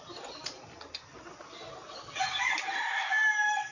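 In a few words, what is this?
rooster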